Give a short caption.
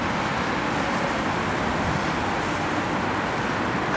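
Steady running of a passing center-console boat's Mercury outboard motors, mixed with the wash of its hull through the water.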